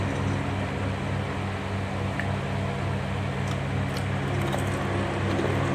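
Steady electric hum of a room fan's motor with a low throb about four times a second. Over it come a few faint crisp clicks from chewing fried chicken.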